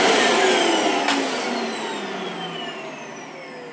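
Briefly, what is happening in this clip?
Dyson DC40 Animal upright vacuum cleaner running.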